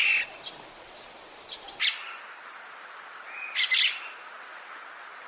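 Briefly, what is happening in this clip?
Daurian starling calling: a string of short, sharp chirps and notes.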